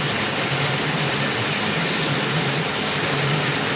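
Steady, even hiss of paint being sprayed by automated spray-painting robots, with a faint low hum beneath.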